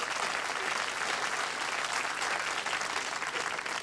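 Audience applauding: many hands clapping steadily together, with the two hosts on stage clapping along.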